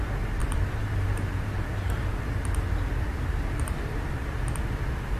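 Computer mouse button clicking as faces are picked one after another, light clicks about every second, some in quick pairs, over a steady low hum.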